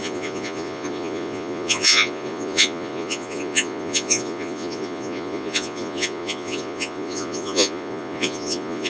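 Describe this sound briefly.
Close-up eating sounds: chewing and wet mouth clicks, with a few sharper clicks of a metal spoon in a glass bowl.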